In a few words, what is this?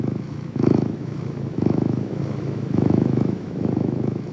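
cat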